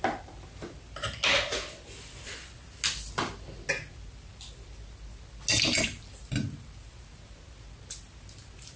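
Scattered handling taps and clicks of a rubbery, water-filled jelly pig squishy being picked up and held over a glass dish. The two loudest knocks come about one and a half seconds in and about five and a half seconds in.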